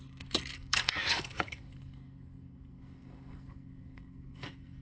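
Steady hum of a Minn Kota Terrova electric trolling motor pulling the boat slowly, with clicks, knocks and a louder scrape about half a second in as a freshly landed white bass is handled in the boat.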